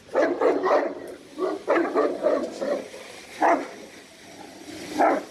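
Caucasian Shepherd dog barking in provoked guarding barks: quick runs of barks through the first three seconds, then single barks near four and five seconds in.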